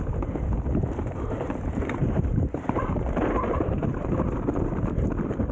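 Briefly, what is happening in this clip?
Enduro mountain bike riding over a rough, snowy trail: a steady, dense rattle and rumble of tyres and bike over bumps, with many small knocks.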